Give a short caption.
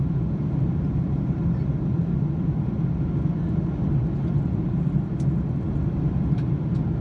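Steady cabin noise of a Boeing 777-300 in flight, heard beside its Rolls-Royce Trent turbofan: an even, loud low hum of engine and airflow noise with a faint steady high tone over it.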